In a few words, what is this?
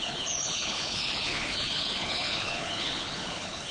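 ambience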